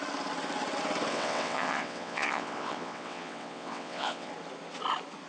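Mountain bike wheels rolling over gravel, a fast steady rattle, with a few short sharper knocks and squeaks between about one and a half and five seconds in.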